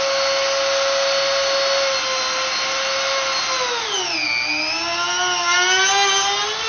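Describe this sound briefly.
Dremel rotary tool running with a steady high whine.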